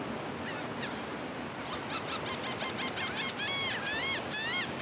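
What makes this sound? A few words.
gull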